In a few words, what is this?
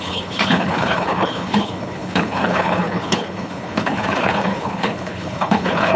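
ladle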